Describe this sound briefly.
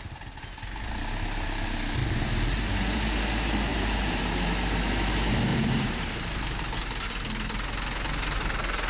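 Diesel engine of a Mitsubishi Fuso dump truck running steadily while the hydraulic hoist raises the tipper bed to dump soil.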